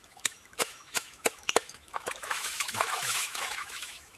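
Knife chopping through fish onto a cutting board, a sharp knock about three times a second for the first two seconds. Then water splashing and sloshing as hands work the fish pieces in the stream.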